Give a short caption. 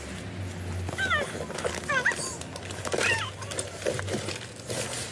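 A pet animal giving several short, high-pitched whines while a cardboard box is opened and rummaged through.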